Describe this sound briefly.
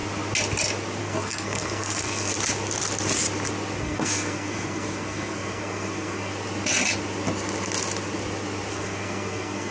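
Plastic parts bags and sprues of a Tamiya Mini 4WD kit crinkling and rustling in short, irregular bursts as they are handled in the box, over a steady low hum.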